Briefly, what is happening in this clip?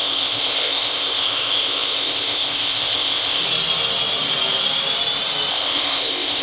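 Cheerson CX-33S tricopter's six motors and propellers (three pairs, one above and one below each arm) whining steadily as it hovers, the pitch wavering slightly as it holds its position.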